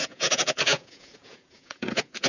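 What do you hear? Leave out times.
Pencil scratching in a few short strokes on OSB board, with light handling knocks as a metal full-extension drawer slide is laid on the drawer side.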